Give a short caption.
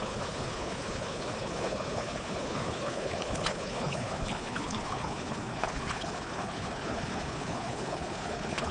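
Steady rush of a headwater mountain stream.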